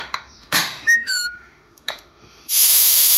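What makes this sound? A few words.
pressure cooker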